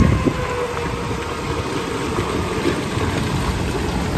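Jeep Wrangler JK's engine running under load at steady revs as it climbs a muddy hill, with a brief louder surge right at the start.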